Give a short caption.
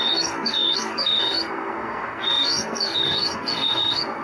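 Lutino cockatiel whistling in short repeated phrases of chirped notes.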